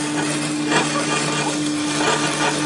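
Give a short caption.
A hammer striking steel, eight sharp blows in two quick groups of four.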